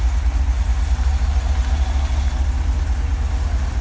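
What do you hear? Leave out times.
1978 Dodge Street Van's engine idling with a steady, pulsing low rumble as the van creeps slowly forward.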